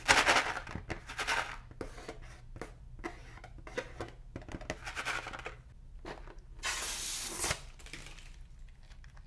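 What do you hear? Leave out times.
Hands handling and cutting open a filled rubber balloon.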